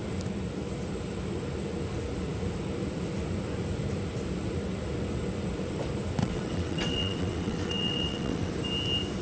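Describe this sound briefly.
Steady low rumble inside a standing LIRR C3 bi-level coach hauled by a DE30AC diesel locomotive.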